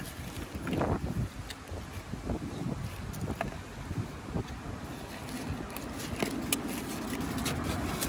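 Low rumble of road traffic that swells toward the end as a vehicle passes. Over it come a few light clicks of a plastic fork against a polystyrene chip tray, and a louder handling noise at the very end as the tray is handled.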